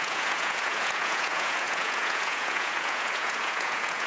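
Theatre audience applauding steadily, a dense even patter of clapping in response to a comedian's punchline.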